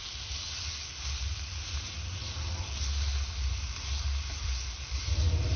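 Tomato, onion and spice masala frying in oil in a pan, sizzling steadily as the tomatoes cook down. Underneath is a low rumble that grows louder near the end.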